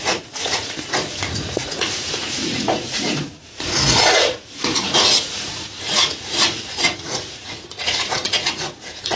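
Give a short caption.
Metal spoon scraping and stirring thick milk-powder peda mixture around a metal kadhai, an irregular run of rasping strokes against the pan.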